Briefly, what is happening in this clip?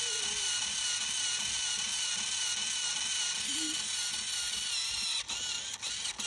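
Battery-powered toy train locomotive running on its plastic track, its motor and gears giving a steady whine that wavers slightly in pitch.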